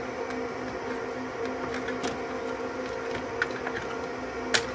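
Light clicks and rattles of a Dell PERC 6/i RAID controller card being worked out of its riser slot, with a quick run of sharp clicks near the end. A steady hum runs underneath.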